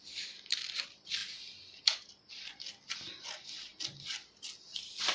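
Scissors snipping through newspaper, about two short cuts a second along a curved pattern line, then a longer rustle of paper near the end as the cut piece is handled.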